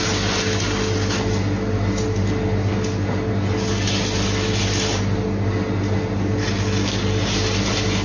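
Kitchen extractor hood running with a steady hum, while parchment paper rustles and is cut with scissors a few times as the piped zeppole are separated one by one.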